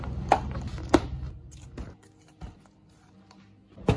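Counter-handling noises: a low rustling rumble with two sharp knocks in the first two seconds, then a clatter of plastic knocks near the end as a clear plastic blender jug is picked up.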